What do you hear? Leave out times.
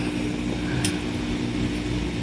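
Fujikyu 6000 series electric train, a converted 205 series unit, standing with its onboard equipment humming steadily in several low tones.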